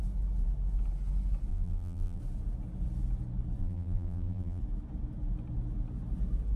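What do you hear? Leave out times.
Steady low rumble of a car on the move heard from inside the cabin: road and engine noise with a faint hum.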